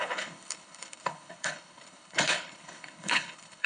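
A handful of short, sharp clicks, irregular and about half a second apart: a metal hex key working in the bolt of a 3D-printed PLA push block's handle, plastic parts clicking as the handle is loosened and tilted.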